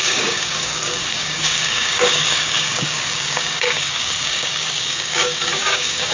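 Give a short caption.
Egg and fresh alamang (tiny shrimp) omelette frying in oil in a pan, a steady sizzle throughout.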